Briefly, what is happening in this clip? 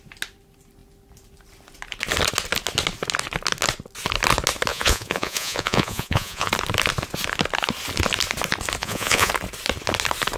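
A plastic gummy-candy pouch crinkled and handled right up against a microphone.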